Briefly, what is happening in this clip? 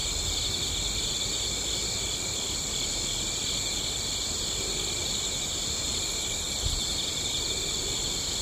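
A night chorus of crickets and other autumn insects: steady, shrill trilling at several pitches at once, unbroken throughout.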